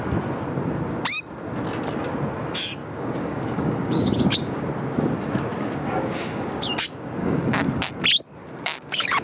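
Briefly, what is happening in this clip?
Pet budgerigars chirping.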